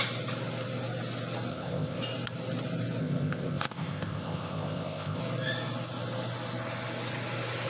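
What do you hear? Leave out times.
A steady low machine hum with a few faint clicks over it.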